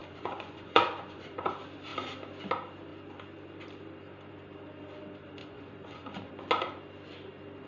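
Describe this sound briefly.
Flour dough being kneaded by hand in a ceramic bowl.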